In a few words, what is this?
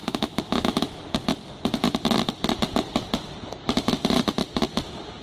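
fireworks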